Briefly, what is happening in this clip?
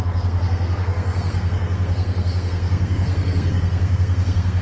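Diesel locomotive's engine heard from a distance as a low steady hum with a fast throb, growing gradually louder as it approaches hauling an oil-tank freight train.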